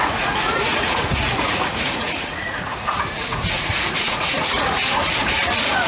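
Rapid rhythmic scraping or brushing strokes, about four to five a second, with a short pause about halfway through and a couple of sharp clicks near the start.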